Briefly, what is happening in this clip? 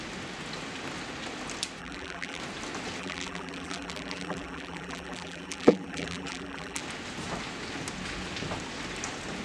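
Heavy rain falling steadily.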